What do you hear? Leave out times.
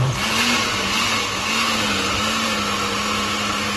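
Countertop blender starting up abruptly and running at speed, puréeing cooked tomato sauce.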